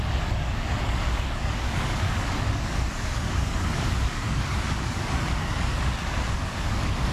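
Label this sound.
waterfall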